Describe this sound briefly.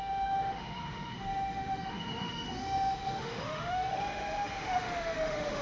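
Japanese ambulance siren on an emergency run.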